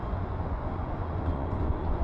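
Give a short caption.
NJ Transit locomotive-hauled commuter train with multilevel coaches rolling past on a nearby track: a steady rumble of wheels and motors.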